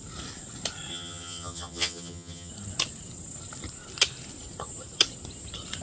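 Insects, likely crickets, buzzing in a steady high drone, with five sharp knocks spaced about a second apart.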